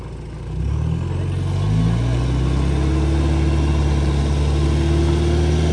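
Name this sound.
jeep engine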